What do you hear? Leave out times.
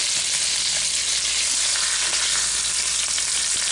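Hot oil sizzling steadily in a frying pan around flour-coated hamburger patties, a dense hiss without break.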